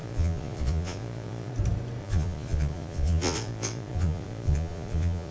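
Computer keyboard typing: a run of irregular keystrokes as a short phrase is typed, over a steady low hum.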